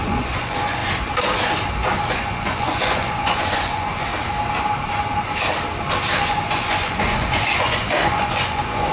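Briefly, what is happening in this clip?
Playing cards being handled and set in place on top of a tall house of cards.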